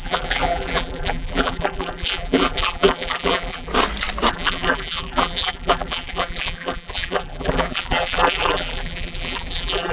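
Close-miked chewing and biting of honeycomb beef tripe: a dense run of wet, crunchy clicks, several a second.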